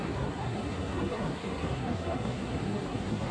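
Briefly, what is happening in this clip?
Steady rushing of a swift-flowing water channel.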